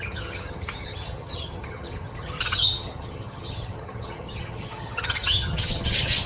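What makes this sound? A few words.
budgie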